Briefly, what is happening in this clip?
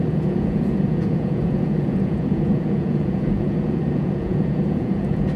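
Steady low drone of an airliner's jet engines and cabin, heard from inside the cabin as the plane taxis.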